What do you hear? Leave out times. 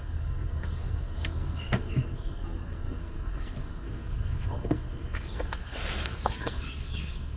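Insects droning steadily in a high-pitched chorus, over a low rumble, with scattered rustles and clicks.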